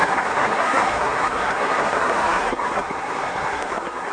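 Steady rush of wind and road noise from a car driving at speed, easing slightly about two and a half seconds in.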